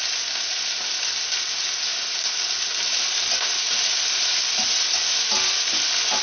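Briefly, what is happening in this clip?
Sliced red onion and ginger sizzling in hot oil in a nonstick pan as they soften, a steady frying hiss, stirred with a spatula that clicks against the pan a few times.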